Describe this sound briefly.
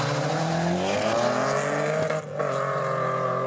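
Two cars launch side by side from a standing start: a red Audi S3 8L with its turbocharged 1.8-litre four-cylinder engine, and a black hatchback. Both engines are held at raised revs on the line.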